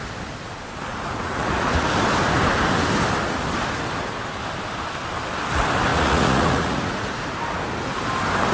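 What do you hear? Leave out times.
Sea surf washing onto a sandy beach, the noise of the waves swelling and falling in several slow surges.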